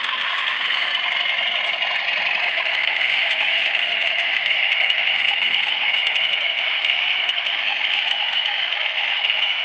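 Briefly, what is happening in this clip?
Howes DCC sound decoder in a Bachmann OO-gauge Class 37 model, playing the English Electric diesel engine sound through the model's small speaker as the locomotive pulls away.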